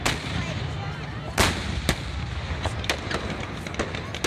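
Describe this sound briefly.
Aerial fireworks shells bursting in rapid succession.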